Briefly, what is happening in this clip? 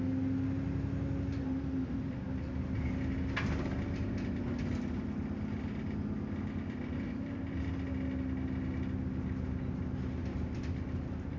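Go-Ahead London Metrobus bus E213 heard from inside the passenger cabin while driving: a steady engine hum whose pitch shifts slightly as the bus speeds up and slows.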